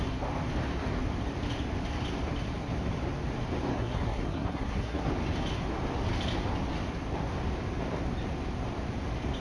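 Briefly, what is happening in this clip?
Passenger train running, heard from inside the carriage: a steady rumble of wheels on rails.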